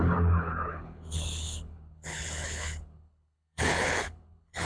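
Pesticide mist sprayer giving four short bursts of spray about a second apart, each lasting about half a second. A low hum fades out during the first second.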